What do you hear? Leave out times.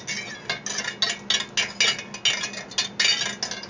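Metal pot lid played as improvised percussion with a wire whisk.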